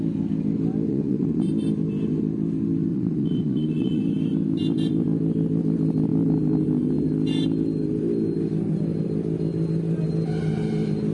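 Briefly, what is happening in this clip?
Benelli TNT 600i motorcycle's inline-four engine idling steadily, close up.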